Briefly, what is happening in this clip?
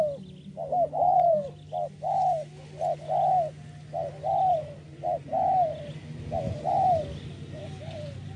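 Spotted doves cooing.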